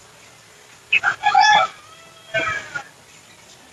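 An animal crying out twice in short pitched calls, the first longer and louder, the second a moment after it.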